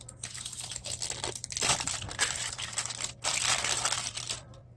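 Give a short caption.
Clear plastic wrap crinkling and tearing as it is ripped off a roll of copper foil tape.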